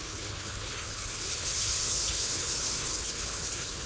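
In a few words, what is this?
background noise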